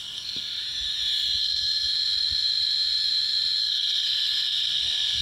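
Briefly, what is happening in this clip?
Radiation Alert Inspector USB Geiger counter's audio, its clicks coming so fast that they run together into a steady high-pitched chirping. It is the sign of strong radioactivity from a uranium-bearing torbernite specimen, with the count above 2,000 per minute.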